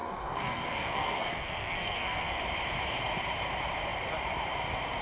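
Steady rush of air over the camera as a tandem paraglider flies, growing a little louder and brighter about half a second in.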